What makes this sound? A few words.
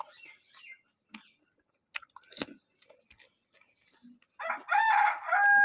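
rooster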